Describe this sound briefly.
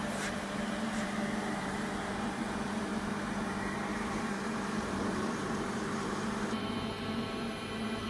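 Steady mechanical hum with a strong low drone from running shop machinery.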